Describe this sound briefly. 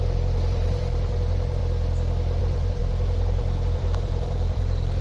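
Narrowboat diesel engine running steadily at cruising speed, a constant low rumble.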